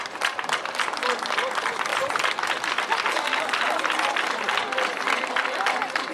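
Audience applauding steadily, with voices heard faintly through the clapping.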